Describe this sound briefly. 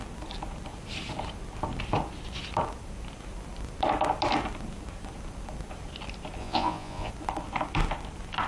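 Clicks and knocks of hard parts being handled while a wheel is fitted onto an electric skateboard's truck axle and a skate T-tool is set to the axle nut.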